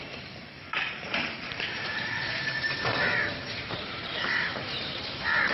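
Crows cawing a few times in the second half, with a sharp knock about a second in and a thin steady whistle-like tone lasting about a second.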